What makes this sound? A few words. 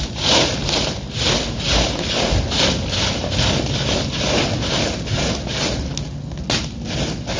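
broom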